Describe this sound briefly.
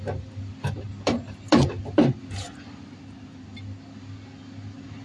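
Scattered metal clunks and knocks as the heavy differential carrier of a G73 truck axle is worked loose with a strap and pulled out of the axle housing.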